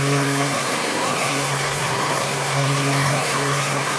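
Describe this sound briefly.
Alto saxophone holding a long low note, broken by a few brief breaths, over the steady rush of a shallow stream.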